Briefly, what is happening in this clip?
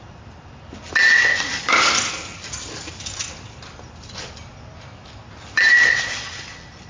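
Metal baseball bats striking balls held on batting trainers.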